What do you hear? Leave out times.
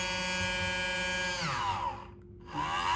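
Small electric motor driving a 3D-printed gear pump that pushes thick CHF11 hydraulic fluid to a small cylinder, running with a steady whine.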